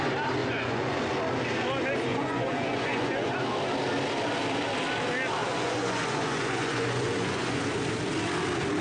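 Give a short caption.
Several dirt modified race cars' V8 engines running around the track together, a steady, dense engine sound whose pitches waver up and down as the cars go by.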